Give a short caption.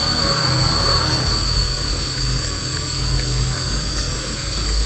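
Insects keeping up a steady high-pitched drone, over a low rumble.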